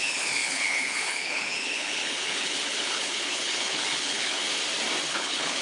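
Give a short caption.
Makita portable table saw running and cutting reclaimed wooden floorboards.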